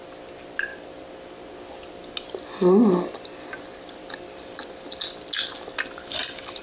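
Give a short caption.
A person eating with a fork and spoon from a plate: scattered light clicks of cutlery on the plate and chewing.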